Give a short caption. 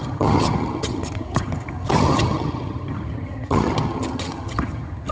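Tennis rally.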